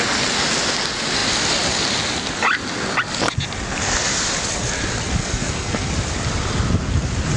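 Drifting river ice floes and slush ice rubbing and grinding against one another in a steady hiss, with a few short squeaks about two and a half to three and a half seconds in.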